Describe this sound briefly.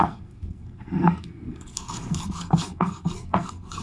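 Steel kitchen knife blade scraped back and forth over the unglazed bottom ring of an upturned ceramic mug coated in toothpaste, honing a dull edge with the toothpaste as the abrasive.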